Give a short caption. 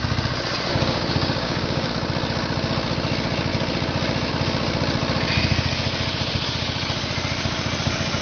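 A small single-cylinder engine runs steadily under load, belt-driving a dynamo generator.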